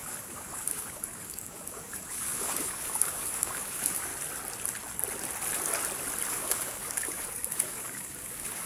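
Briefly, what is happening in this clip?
Wood campfire crackling with scattered sharp pops over a steady wash of surf.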